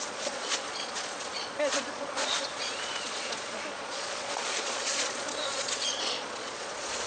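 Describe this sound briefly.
Honey bees buzzing around an open hive, with scattered sharp clicks and scrapes as the wooden frames are handled.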